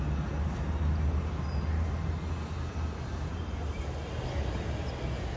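Steady low rumble of outdoor background noise, with no clear separate events.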